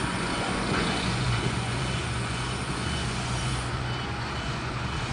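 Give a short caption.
Diesel engines of heavy earthmoving machinery running steadily, with a few sharp clanks and knocks.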